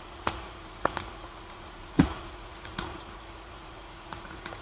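A few short computer mouse clicks, spaced irregularly, the loudest about two seconds in, over a faint steady hum.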